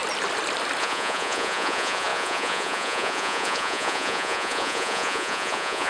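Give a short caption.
River water running steadily over stones in a shallow, rippling stretch: a constant rushing hiss.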